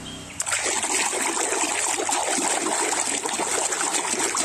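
Water splashing and sloshing as a plastic toy is scrubbed by hand in a tub of water, starting about half a second in.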